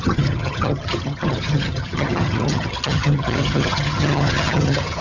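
Wind buffeting the microphone and water slapping against the hull of a small boat drifting at sea, with irregular low thumps and knocks.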